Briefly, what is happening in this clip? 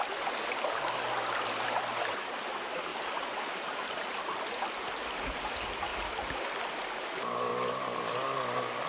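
Shallow rocky forest stream flowing steadily over stones.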